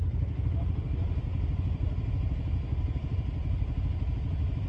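A steady, low engine rumble with a fast pulsing beat.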